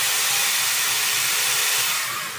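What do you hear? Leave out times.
Electric hand drill running steadily as it bores into the wooden stock of a homemade airgun.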